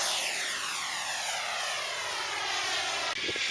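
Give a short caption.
RC model F-16 jet's engine running with a high, steady whine and rising in pitch as it is throttled up. Later the jet is airborne and its whine sweeps as it passes over, with a sudden jump in the sound where clips are joined.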